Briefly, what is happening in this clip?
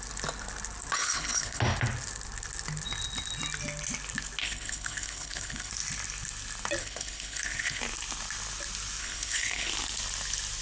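Fizzy drink crackling and hissing as it is poured from a glass bottle into jelly cups.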